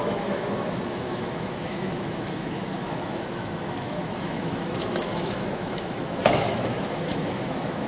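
Steady background noise of a large workshop hall, with a few light clicks around five seconds in and one sharp knock about six and a half seconds in, from hand tools and a metal rod handled on a wooden workbench.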